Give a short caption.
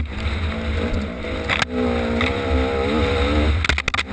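Dirt bike engine running under changing throttle.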